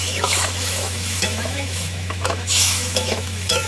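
Food sizzling as it fries in a cooking pot, stirred with a spoon that knocks and scrapes against the pot several times, the sharpest knock near the end.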